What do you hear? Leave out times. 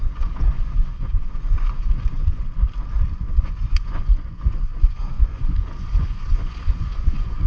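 Mountain bike ridden along a dirt trail: wind buffeting on the microphone and a low rumble over the ground, with a steady mid-pitched hum and a few sharp clicks.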